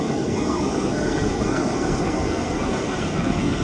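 Steady wind noise on the microphone over the wash of breaking surf.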